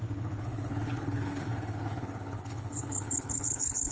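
A caged bananaquit (sibite) sings a fast, high-pitched trill of about nine notes a second, starting about three seconds in and the loudest sound here. Under it runs a steady low hum of an idling engine.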